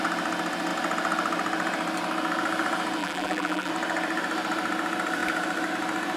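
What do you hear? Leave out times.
Vertical milling machine running a long, slender end mill on a very light finishing cut, cleaning out a small fillet in the inside corner of a metal angle: a steady motor hum with a faint wavering whine.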